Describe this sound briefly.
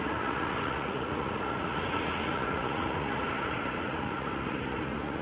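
Twin turbofan engines of jet airliners at takeoff power, a steady roar with a held whine.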